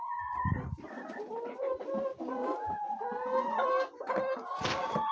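Several hens calling: overlapping drawn-out calls that waver and glide in pitch, mixed with clucks. A short sharp knock comes about four and a half seconds in.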